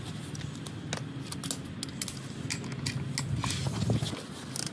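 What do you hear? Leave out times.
Hand ratchet and torque wrench clicking in irregular runs, with small metal clinks, as nuts are run down on a wheel-stud installer to pull new press-in lug studs through the hub.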